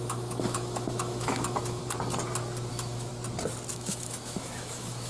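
Irregular ticking and clicking from an overvolted toaster oven with red-hot heating elements, over a steady electrical hum. A louder click comes about three and a half seconds in, after which part of the hum stops and the elements go dark.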